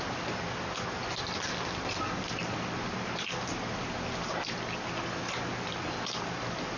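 Close-up eating sounds: irregular crisp clicks and crackles of grilled shrimp shells being peeled by hand, with chewing, over a steady low background hum.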